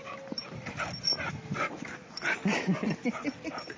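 Golden retriever puppy making short dog sounds, the loudest a brief burst about two and a half seconds in, amid scattered light clicks and scuffs.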